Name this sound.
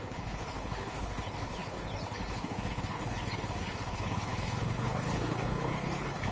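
vehicle engine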